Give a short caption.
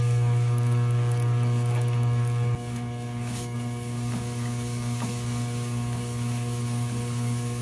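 Salvaged 2.65 HP treadmill DC motor on an AC-to-DC speed controller, driving an antique sandstone grinding wheel by a flat belt.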